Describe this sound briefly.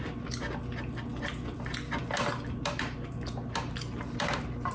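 Close-up eating sounds: a person chewing.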